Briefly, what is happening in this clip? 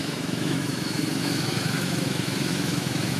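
An engine running steadily, with a few faint clicks over it.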